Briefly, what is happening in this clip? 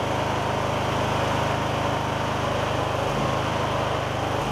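A garden tractor's 20 horsepower V-twin engine running steadily on a test run after its carburetor jets were sprayed clean and dirt was cleared from the intake.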